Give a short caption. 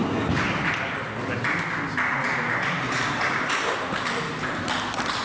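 Table tennis balls clicking off bats and tables at the neighbouring tables, many short sharp taps at an uneven rate, over background voices in the hall.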